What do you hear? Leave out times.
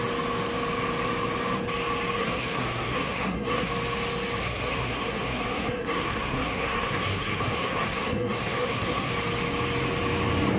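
Roland Soljet Pro III XC-540 wide-format inkjet printer/cutter running.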